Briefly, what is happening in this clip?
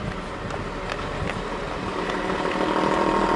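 Class 108 diesel multiple unit approaching and passing, its underfloor diesel engines growing louder as it nears.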